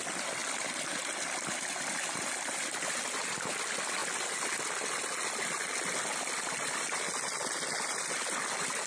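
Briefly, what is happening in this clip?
Water gushing steadily out of a 15 hp submersible borewell pump's discharge pipe and splashing onto sacking.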